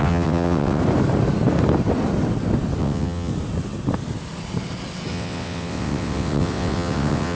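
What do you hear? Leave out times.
Motorbike engine running steadily on the move, mixed with wind buffeting the microphone.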